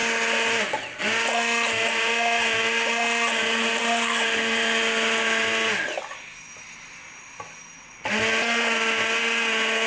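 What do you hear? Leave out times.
Electric stick (immersion) blender running in a tall plastic beaker with a steady, even whine.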